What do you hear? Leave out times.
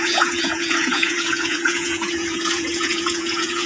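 Water pouring from a plastic pipe into a shallow concrete tank, a steady splashing rush, with a steady hum underneath.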